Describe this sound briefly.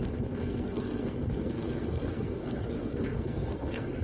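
Wind buffeting the microphone over water lapping around a small fishing boat at sea.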